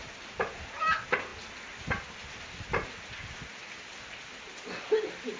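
Steady rain falling, an even hiss, with several short sharp sounds over it.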